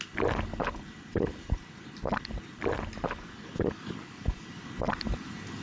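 A Eurasian tree sparrow's beak jabbing into the juicy flesh of a halved mandarin orange: about a dozen short, wet squishing pecks, roughly two a second.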